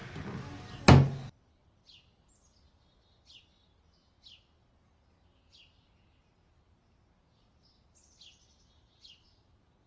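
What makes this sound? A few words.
bird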